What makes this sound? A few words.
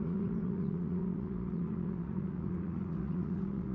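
engine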